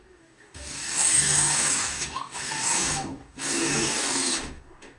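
Cordless drill running in three short bursts as it works into a timber beam, its motor whine climbing at the start of each burst.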